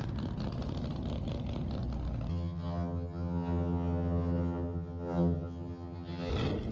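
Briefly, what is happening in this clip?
Modified burnout car engines running loudly.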